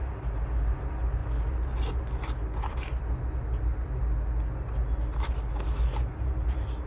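Small cardboard toy-car box being handled and turned over in the fingers: scattered light taps, rubs and scrapes of fingertips on the card over a steady low hum.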